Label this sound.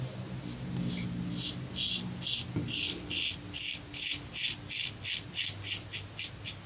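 safety razor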